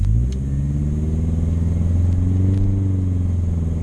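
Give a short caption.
Subaru Crosstrek's flat-four boxer engine, heard through a Nameless Performance 5-inch aftermarket muffler from inside the cabin while driving.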